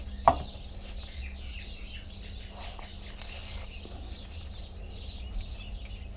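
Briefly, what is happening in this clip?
Thin copper wire being pulled and unwound off a small transformer spool.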